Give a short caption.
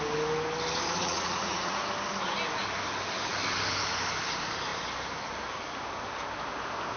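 Street traffic: motor vehicles passing.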